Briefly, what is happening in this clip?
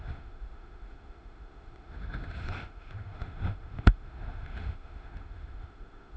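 Steady rush of a shallow rocky stream, with close rustling and knocking as a fly rod and line are handled next to the microphone.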